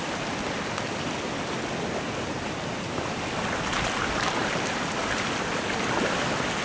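Spring ice drift on a river: packed ice floes grinding and crunching as they move, over a steady rush of water, with a few scattered sharp clicks and cracks of ice.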